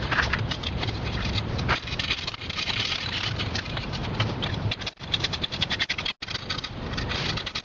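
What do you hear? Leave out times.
Handling noise from reassembling an alternator: irregular clicks, scrapes and light rattles as the rear cover is fitted back on by hand.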